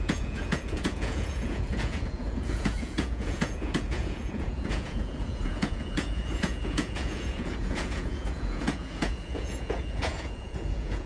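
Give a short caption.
Subway train running along the station track, its wheels clicking steadily over the rail joints. A high wheel squeal comes and goes throughout.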